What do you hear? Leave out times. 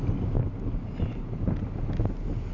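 Outdoor wind buffeting the microphone, a low rumble that rises and falls, with faint indistinct voices under it.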